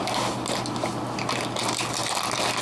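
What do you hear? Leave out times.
A clear plastic bag crinkling and rustling as a camera lens wrapped in it is pulled out of a small box, with light scrapes and clicks of handling.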